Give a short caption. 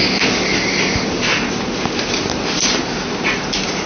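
Scattered short crinkly rustles and light clicks from two cats playing with a toy mouse around plastic shopping bags.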